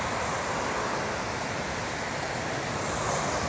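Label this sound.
road traffic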